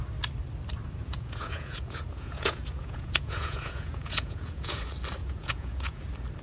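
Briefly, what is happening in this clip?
A person eating braised chicken by hand: scattered short clicks and smacks of chewing and biting.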